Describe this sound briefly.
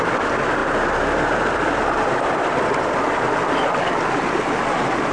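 Steady rush of shallow creek water running, washing around and through a plastic gold pan held down in the current.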